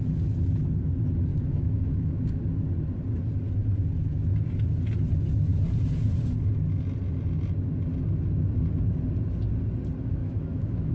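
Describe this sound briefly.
Car driving, heard from inside the cabin.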